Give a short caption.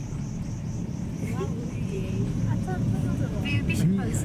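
Car engine and tyres making a steady low rumble, heard from inside the cabin while driving, with people talking over it.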